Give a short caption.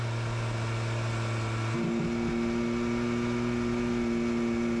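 Side-by-side UTV engine heard from on board while driving.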